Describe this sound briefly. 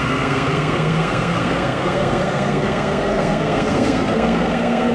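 Tokyu 5080 series electric train's Toshiba IEGT VVVF inverter whining as it pulls away, several tones climbing steadily in pitch as the train accelerates, over the rumble of the running train.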